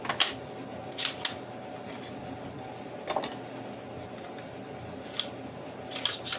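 Sharp plastic-and-metal clicks and clacks from a Ryobi cordless brad nailer being reloaded with a strip of shorter brads, the magazine pulled open and snapped shut. There are about eight scattered clicks, some in quick pairs, with a brief faint ring at one of them.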